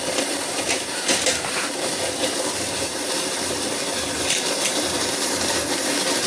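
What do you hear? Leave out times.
Hand-held sparkler (phuljhari) burning, giving a steady crackling fizz.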